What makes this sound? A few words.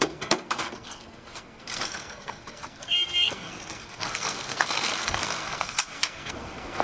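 tailgate lift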